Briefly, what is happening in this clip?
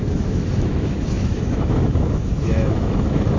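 Wind buffeting the microphone as a chairlift chair rides up the cable, a steady low rumble.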